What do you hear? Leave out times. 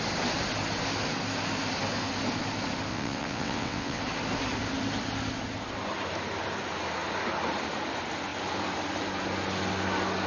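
Fast tidal current rushing and churning through a narrow rocky channel, a steady roar of moving water.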